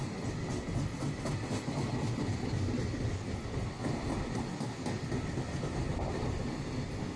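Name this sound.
freight train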